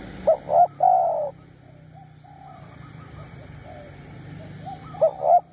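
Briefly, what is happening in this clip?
Spotted doves cooing.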